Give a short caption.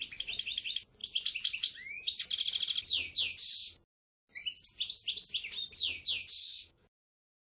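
European goldfinch singing.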